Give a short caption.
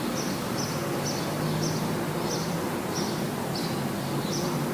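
Urban ambience.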